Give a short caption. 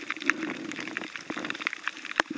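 Muffled underwater sound picked up by a snorkeler's camera.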